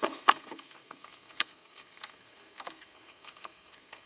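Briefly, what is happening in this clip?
Steady high-pitched insect drone, with dry rustles and light taps of bamboo strips being tied around bamboo poles on dry leaves.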